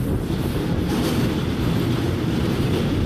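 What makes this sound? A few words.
freight train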